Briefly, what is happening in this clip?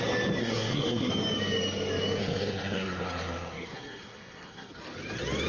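Diesel engine of heavy earthmoving machinery revving up and down again and again under working load.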